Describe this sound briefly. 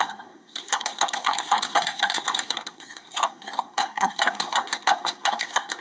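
A drink being stirred briskly in a clear plastic cup of ice water, with fast clicking and rattling against the cup.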